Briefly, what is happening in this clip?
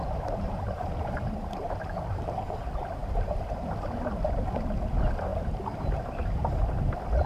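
A fishing kayak on open water picked up by its onboard camera.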